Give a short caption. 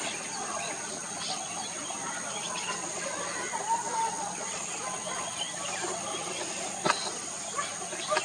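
Outdoor ambience.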